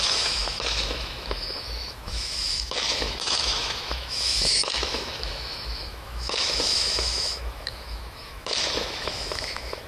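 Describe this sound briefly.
Distant aerial fireworks going off: about seven sharp bangs at uneven intervals, over a high hiss that comes and goes.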